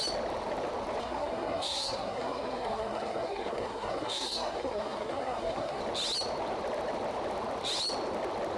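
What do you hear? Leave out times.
A creek running steadily.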